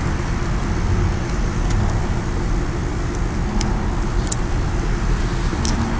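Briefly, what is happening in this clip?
Electrical tape being stretched and wrapped tightly around an apple tree graft, heard as faint scattered clicks over a low steady rumble.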